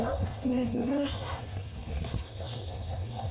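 Crickets trilling in a steady, high-pitched drone, with faint voices in the background during the first second or so.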